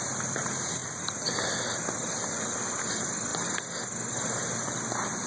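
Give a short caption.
A steady, high-pitched chorus of summer insects, with a few faint ticks and taps.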